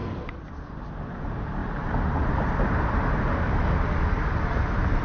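The murmur of the mall's indoor crowd drops away about half a second in. From about two seconds in, a steady low rumble of city street traffic takes over.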